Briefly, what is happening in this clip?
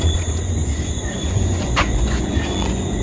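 Crickets chirping steadily, with scattered sharp pops and crackles from fish frying in a pan over the fire, and an uneven low rumble underneath.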